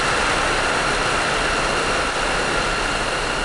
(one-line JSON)
{"title": "Umeå, Verkligheten, sound installation", "date": "2011-05-26 13:57:00", "description": "Sound installation at Ljud 11-Klang Elf-Sound Eleven - Verkligheten gallery exhibition 13.05-27.05.2011", "latitude": "63.82", "longitude": "20.28", "altitude": "23", "timezone": "Europe/Stockholm"}